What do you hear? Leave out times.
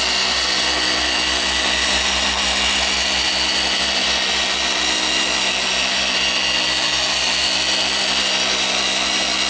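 Rupes LHR21 random-orbital polisher running steadily, its foam pad buffing compound into car paint: a steady motor whine with a high hiss over it.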